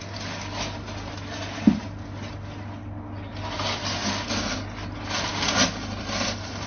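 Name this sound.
monitor lizard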